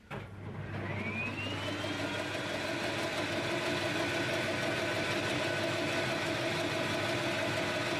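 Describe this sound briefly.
Metal lathe spinning up with a rising whine, running steadily.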